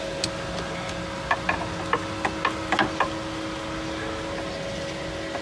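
A quick run of about eight sharp clicks and knocks over a second and a half, the loudest near the middle: plastic wiring-harness connectors being handled and worked loose under a car's dashboard. A steady faint hum runs underneath.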